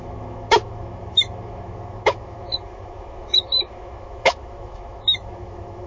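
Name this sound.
falcon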